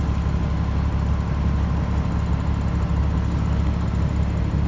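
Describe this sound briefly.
Sides VMA 112 6x6 airport crash tender's engine running steadily, with a couple of short clicks as the control panel's rotary switches are turned.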